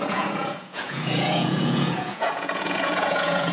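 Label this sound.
animal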